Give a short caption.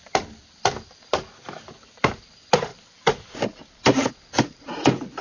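A machete chopping into a green bamboo pole.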